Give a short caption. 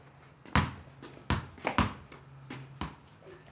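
A football being kicked and hitting a wall and the ground.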